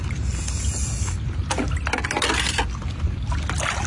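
Water sloshing and splashing around people sitting chest-deep in a pond, in short swishes, over a steady wind rumble on the microphone.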